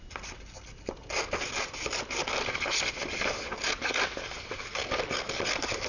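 Scissors snipping through construction paper, a run of short cuts with paper rustling, starting about a second in.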